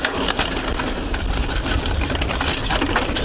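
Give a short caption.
Steady wind rush and buffeting on a chest-mounted action camera's microphone as a mountain bike descends a dirt singletrack at speed, with the tyres rumbling and the bike rattling over the dirt underneath.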